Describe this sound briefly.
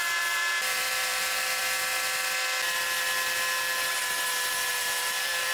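Compressed-air gravity-feed spray gun spraying wood finish: a steady hiss of air with a high whine. The pitch of the whine shifts slightly a few times.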